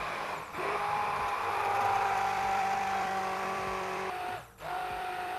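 Stick blender running in a cup of chocolate ganache made with hot cream, a steady motor whine. It cuts out for a moment about three-quarters of the way through, then runs again.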